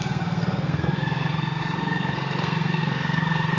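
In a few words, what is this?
motorcycle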